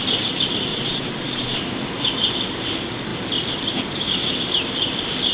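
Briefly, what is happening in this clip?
Many small birds chirping rapidly and continuously in a dense chorus, over a steady low background hum.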